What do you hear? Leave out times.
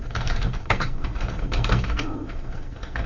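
Typing on a computer keyboard: a run of quick, irregular keystrokes, faint.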